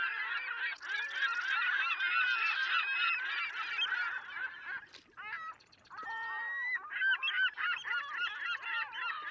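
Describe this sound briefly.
A flock of geese honking, many calls overlapping, in long dense stretches broken by a few short pauses.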